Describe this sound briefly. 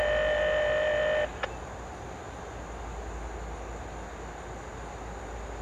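A CSX GE ET44AH diesel-electric locomotive sitting stopped at idle, a steady low rumble.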